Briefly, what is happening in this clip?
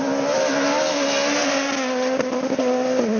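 Škoda Fabia rally cars running hard on a special stage, engines held high in the revs and rising and falling with gear changes and lifts. The sound jumps abruptly a few times where separate passes are cut together.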